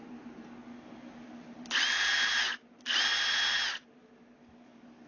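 Milwaukee 2857 M18 brushless 1/4-inch hex impact driver run twice with no load and an empty chuck, each time a steady high whine lasting under a second, without hammering. Its One-Key maximum speed is set to 3,600 rpm.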